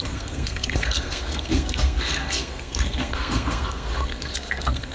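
A puppy chewing dry kibble: irregular, quick crunches.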